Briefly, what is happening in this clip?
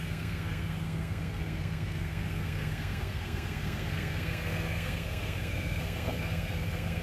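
Vehicle engine running steadily at a low, even pitch.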